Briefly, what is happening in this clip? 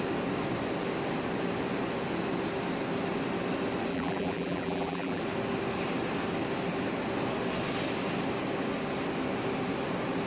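Shot blasting machine running with a steady, dense mechanical noise.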